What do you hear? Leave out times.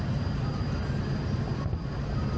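Ferryboat underway, its engines giving a steady low rumble over the rush of water and wind, with a faint steady high whine on top.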